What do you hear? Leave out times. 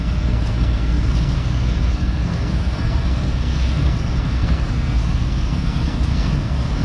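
Car driving in traffic, heard from inside the cabin: a steady low rumble of engine and tyres on the road.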